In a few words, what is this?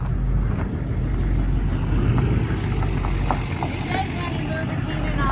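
diesel engine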